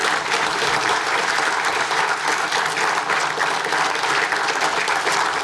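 Applause from a roomful of people clapping, dense and steady.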